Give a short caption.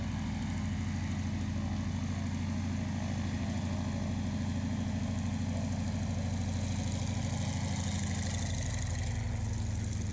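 North American T-6 Texan's Pratt & Whitney R-1340 nine-cylinder radial engine running at taxi power: a loud, steady throb with a fast, even beat.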